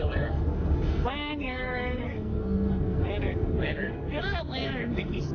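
Voices talking over the steady low rumble of a bus engine, heard from inside the cabin.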